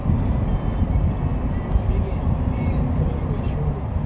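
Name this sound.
wind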